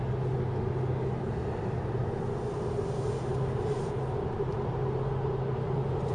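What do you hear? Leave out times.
Steady drone of engine and tyre noise inside a Porsche sports car's cabin cruising at motorway speed, with a constant low hum that does not rise or fall.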